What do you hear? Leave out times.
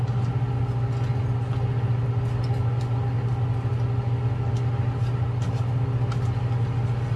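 A steady low machine hum, over which a spatula scrapes and clicks against a non-stick frying pan as chicken pieces are stirred.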